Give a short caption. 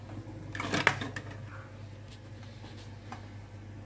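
Handling clatter of a saucepan and a phone camera being moved about.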